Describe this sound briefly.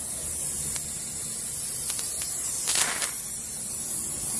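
A few sharp clicks.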